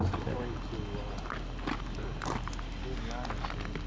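Footsteps shuffling on the ground and faint, indistinct voices, with a single sharp snap about one and a half seconds in.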